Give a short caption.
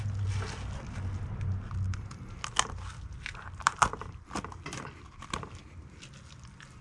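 Fillet knife cutting an opaleye fillet away from the backbone and ribs on a wooden cutting board: soft slicing and crackling through flesh and skin.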